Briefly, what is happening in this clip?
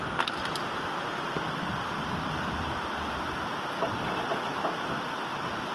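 Steady rushing background noise.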